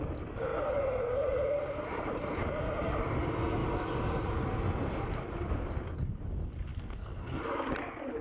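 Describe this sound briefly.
Sur-Ron Firefly electric bike riding fast over rough trail: a wavering electric-motor whine that rises and falls with speed, over heavy wind noise on the microphone and rattling from the ground.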